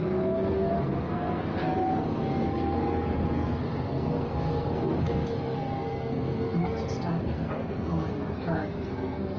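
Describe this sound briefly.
Inside a city bus.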